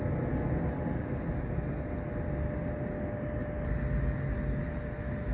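Steady background noise of a large indoor hall: a low rumble with one thin steady hum running through it, and no distinct events.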